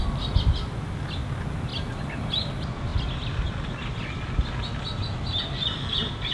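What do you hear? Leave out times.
Small birds chirping and twittering in short, scattered calls over a steady low background rumble.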